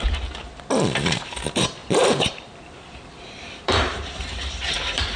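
A breaded corn dog on its skewer knocking and scraping against a metal baking tray as it is picked up and dragged through the sauce: a few sharp knocks and scrapes, the loudest about two seconds in and another about three and a half seconds in.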